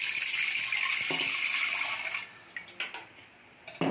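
Fresh milk poured in a steady stream into a stainless steel pot, stopping about two and a half seconds in. A single sharp knock near the end.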